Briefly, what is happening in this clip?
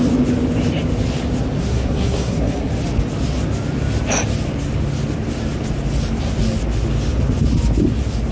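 Wind buffeting the microphone as a low, uneven rumble.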